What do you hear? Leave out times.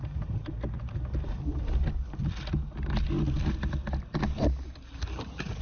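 Loud, uneven rumble of wind and handling on a body-mounted action camera's microphone as the wearer moves, with irregular knocks and clicks.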